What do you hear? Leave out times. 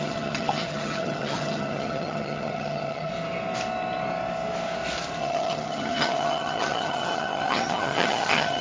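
Inside an electric commuter train slowing into a station.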